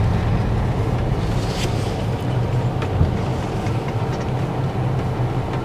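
Steady low rumble of engine and road noise inside a moving car.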